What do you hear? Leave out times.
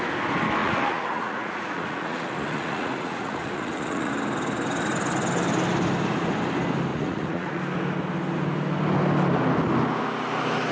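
Double-stack intermodal container train rolling past: a steady rumble and clatter of its wheels on the rails, swelling and easing as the cars go by.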